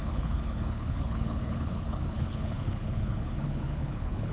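Truck engine idling steadily, a low even hum with no change in speed.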